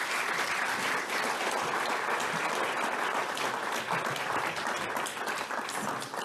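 Audience applauding, a steady dense clatter of many hands clapping that dies away near the end.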